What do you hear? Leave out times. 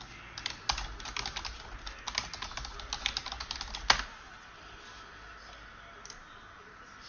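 Computer keyboard typing.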